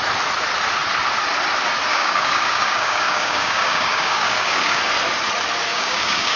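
Fire engines idling: a steady engine noise with no siren.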